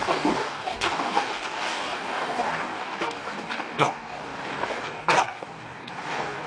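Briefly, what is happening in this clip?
Dogs swimming and splashing in lake water while retrieving a tennis ball, in uneven surges of splashing.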